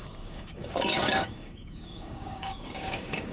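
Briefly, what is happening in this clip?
Concrete roof tiles scraping and knocking against one another as they are lifted and slid into place, in separate rough bursts.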